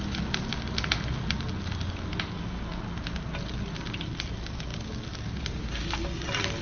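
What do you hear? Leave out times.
Hot oil tempering with mustard seeds and lentils, sizzling and crackling with sharp little pops.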